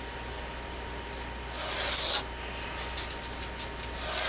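A drawing tool scratching across drafting paper along the edge of a plastic triangle: two short strokes, about two seconds in and again near the end, with a few light taps between them.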